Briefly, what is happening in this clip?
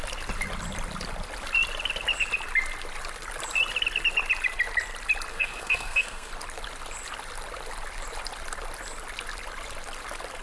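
Stream flowing, a steady rush of water.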